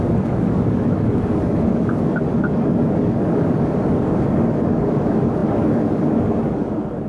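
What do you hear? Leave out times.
ATR turboprop's engines and propellers droning steadily in the cockpit through the flare and landing.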